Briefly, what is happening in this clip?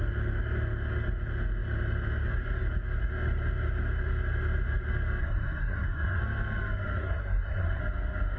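Yamaha YXZ1000R side-by-side's three-cylinder engine running loud under way, heard from inside the open cab over a heavy low rumble, its pitch rising and falling as the driver accelerates and eases off along the trail.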